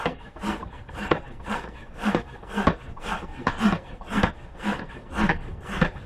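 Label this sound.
hand pump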